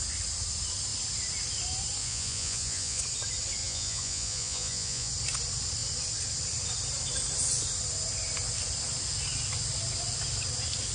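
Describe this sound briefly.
Steady, high-pitched chorus of forest insects droning without a break, over a constant low rumble.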